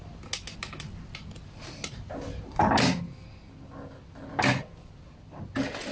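Small clicks and knocks as fabric is set under the presser foot of a Bruce R5 industrial sewing machine, with a louder knock about three seconds in and a sharp click near five seconds. Near the end the machine starts stitching, running steadily.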